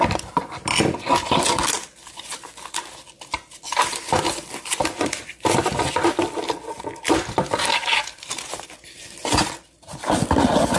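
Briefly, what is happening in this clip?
Rustling and crinkling of a white packing wrap and cardboard box as a plastic model well car is pulled out and unwrapped, in irregular bursts with a few sharp clicks and knocks of plastic on cardboard.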